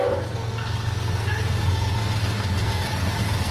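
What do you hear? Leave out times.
Diesel locomotive passing close, blowing a multi-chime air horn in four blasts: long, long, short, long. That is the standard grade-crossing signal. Under the horn are a steady low engine rumble and wheel clatter on the rails.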